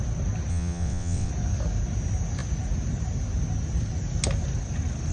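Steady low rumble with a few faint, sharp clicks and taps as small fish are picked over by hand in a plastic basket.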